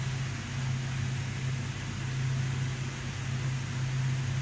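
Steady low hum with an even airy rush from a running fan motor.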